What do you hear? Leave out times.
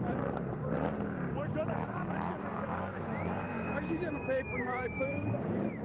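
Street traffic: car engines running and passing, mixed with a crowd's voices.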